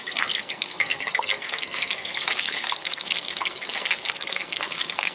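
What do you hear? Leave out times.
Wolf spider frying in hot oil in a small pan over a gas-cartridge camping stove: a steady sizzle full of fine crackles.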